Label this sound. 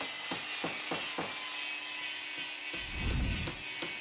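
saw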